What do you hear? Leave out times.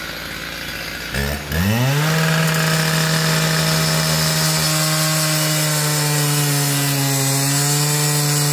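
Gas-powered handheld cut-off saw with an abrasive wheel.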